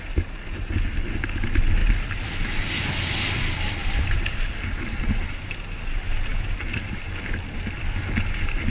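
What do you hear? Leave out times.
Mountain bike riding down a loose gravel trail: tyres rolling over stones with many small clicks and knocks as the bike rattles over bumps, and wind buffeting the microphone as a heavy low rumble.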